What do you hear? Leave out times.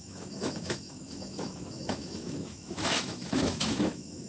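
Cardboard boxes being handled and opened: irregular rustling, scraping and sharp knocks throughout, with a faint steady high-pitched whine underneath.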